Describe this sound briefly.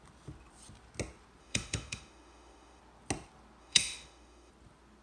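Forks clinking and tapping against a bowl and a plate while eating: about ten sharp, irregular clicks.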